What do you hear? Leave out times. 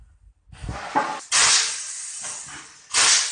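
A tyre retreading mould venting pressure with loud hissing.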